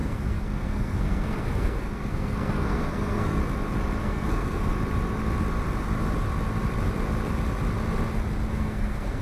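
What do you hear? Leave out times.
BMW G 310 GS's 313cc single-cylinder engine running steadily at highway cruising speed, mixed with wind rushing over the microphone.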